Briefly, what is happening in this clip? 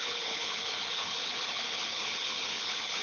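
Bullet-style personal blender motor running at full speed, pureeing cooked onion and yogurt into a paste.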